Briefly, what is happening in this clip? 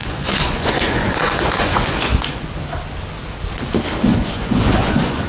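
Blue painter's tape being handled on a plastic stencil: faint crackles and clicks as strips are pressed down.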